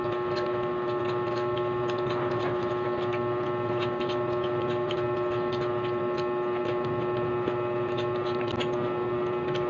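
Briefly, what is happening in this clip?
A loud, steady machine-like hum with a strong single tone, starting abruptly and holding even, with scattered short crackles of the foil snack bag being handled.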